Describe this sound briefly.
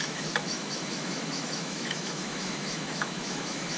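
Screwdriver and fingers working the screws of a motorcycle headlight and screen bracket.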